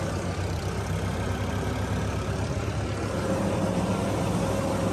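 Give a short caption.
New Holland 3630 three-cylinder diesel tractor engine running steadily under load while pulling a straw reaper through stubble, with a steady mechanical whine above the engine note.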